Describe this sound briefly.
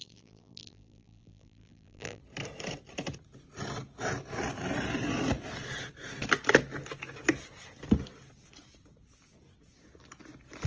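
Unboxing handling sounds: a box cutter scraping and slicing packing tape on a cardboard box, with tearing and crinkling of the packaging.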